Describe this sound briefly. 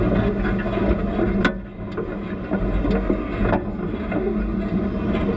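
Off-road vehicle engine running at low speed while crawling over a rocky trail, with a few sharp knocks as the vehicle works over the rocks.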